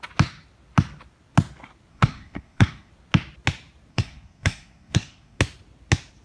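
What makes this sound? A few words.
machete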